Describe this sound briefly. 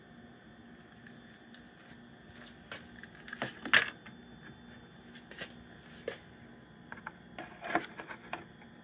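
Scattered sharp clicks and knocks of hands handling a hard plastic toy vehicle.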